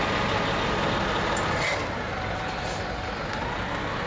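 Large tour coach's diesel engine running as the bus moves slowly past, with a brief sharp hiss a little over one and a half seconds in, after which the sound drops to a quieter, steadier background.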